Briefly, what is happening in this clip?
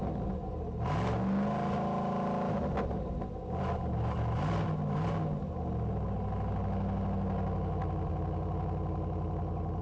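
A Chevrolet Silverado's 6.2-litre naturally aspirated V8 running loud and being revved several times, the pitch rising and falling with each blip.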